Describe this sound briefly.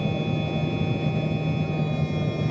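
Jet airliner engines heard from inside the cabin during the climb after takeoff: a loud, steady engine sound with a whine of several steady high tones over a strong low hum.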